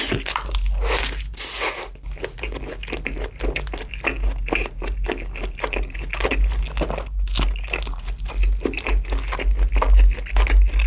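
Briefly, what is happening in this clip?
Close-miked chewing and mouth sounds of a soft burger bun coated in melted cheese sauce being bitten and eaten, with many small wet clicks and smacks.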